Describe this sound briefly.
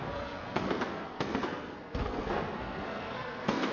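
Aerial firework shells bursting: a series of sharp bangs, some coming in quick clusters of cracks, each trailing off into a rumble.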